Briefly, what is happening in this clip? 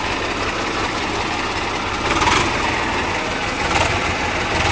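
A 1994 Swaraj 855 tractor's three-cylinder diesel engine running with a steady rumble.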